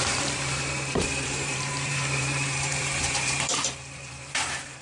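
Rinse water pouring off the end of a gold sluice into a plastic tub, over a steady low motor hum. A single sharp knock sounds about a second in, and the water gets quieter at about four seconds.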